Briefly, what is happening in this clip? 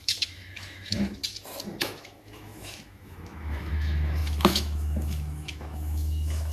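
Labrador puppy moving about inside a plastic transport crate, its claws scratching and knocking irregularly on the crate floor and bedding.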